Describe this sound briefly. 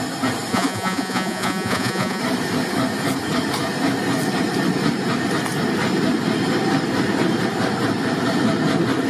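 A steam-hauled narrow-gauge train of the Zillertalbahn passing close by, its carriages rolling and clattering over the rails, with steam hiss from the locomotive ahead.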